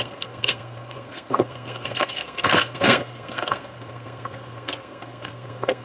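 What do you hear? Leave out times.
Scattered clicks and rustles of insulated hookup wire being handled and worked with pliers on a tabletop.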